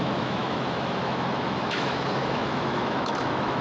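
Gas station fuel pump dispensing into a car: a steady rushing hum, with a few faint clicks about two and three and a half seconds in.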